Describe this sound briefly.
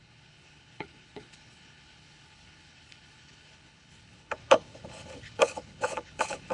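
A PVC male threaded adapter, wrapped in thread tape, being screwed by hand into the threaded port of a Hayward pool pump. After a couple of light clicks.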